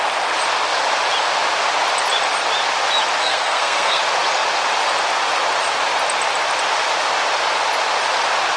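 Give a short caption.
Steady outdoor background hiss, with faint, short, high bird chirps scattered throughout.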